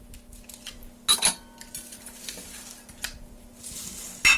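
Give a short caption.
A metal spoon clinking and scraping against mixer beaters and a stainless steel bowl as thick cake batter is scraped off. There are a few sharp clinks.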